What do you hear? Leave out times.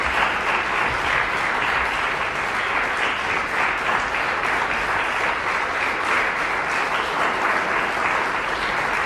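Audience applause.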